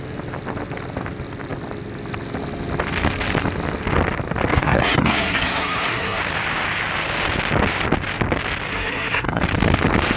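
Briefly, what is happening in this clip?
Motorcycle engine running while riding.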